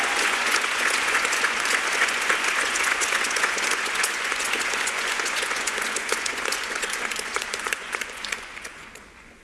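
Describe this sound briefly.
Audience applauding.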